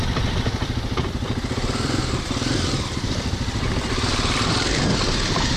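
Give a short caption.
Kawasaki dirt bike engine running as the bike is ridden, its pitch rising and falling with the throttle.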